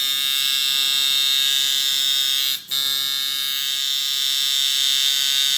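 Coil tattoo machine buzzing steadily, its armature bar striking the front coil through two layers of 3M tape stuck under it to damp the noise. The buzz cuts out for a moment about halfway through, then runs on.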